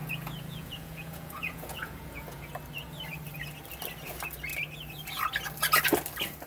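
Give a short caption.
A group of baby chicks peeping continuously while they feed.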